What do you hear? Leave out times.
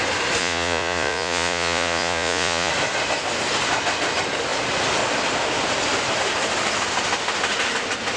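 Double-stack container well cars of a CN intermodal freight train rolling past, their steel wheels running on the rails in a steady, loud noise.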